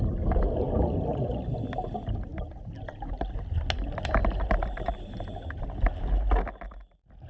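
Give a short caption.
A scuba diver breathing underwater.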